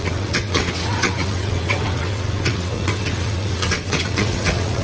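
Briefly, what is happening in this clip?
Hawker-centre kitchen clatter.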